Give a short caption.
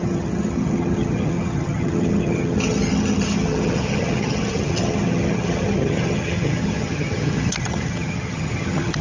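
Steady low hum of an idling vehicle engine.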